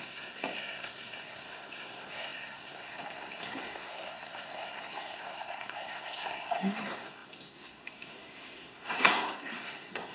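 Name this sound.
pouring liquid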